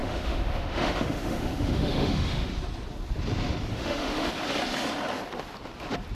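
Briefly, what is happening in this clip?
Wind buffeting the microphone of a camera moving fast downhill, mixed with the hiss and scrape of edges sliding on hard-packed groomed snow.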